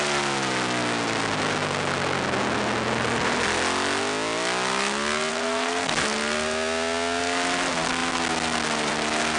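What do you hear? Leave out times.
Aprilia SXV550 supermoto's V-twin engine heard onboard at racing speed: it revs up through the gears.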